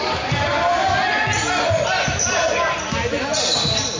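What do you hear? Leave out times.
Basketball game in a reverberant gym: the ball bouncing on the hardwood, sneakers squeaking and players' and spectators' voices.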